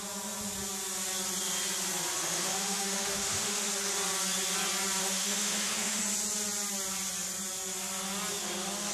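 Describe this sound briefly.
Tarot 680 Pro hexacopter's electric motors and propellers buzzing in flight, the pitch wavering up and down as the throttle changes.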